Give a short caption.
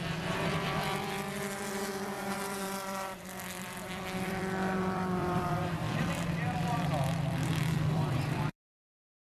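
Several four-cylinder stock car engines running on a short oval track, their pitch rising and falling as cars pass.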